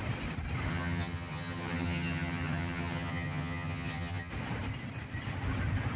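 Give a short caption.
Freight train of autorack cars rolling past: a steady low rumble of steel wheels on rail.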